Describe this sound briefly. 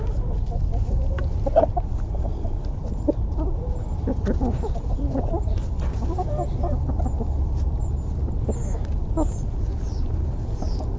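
A mixed flock of hens and cockerels clucking softly and murmuring among themselves.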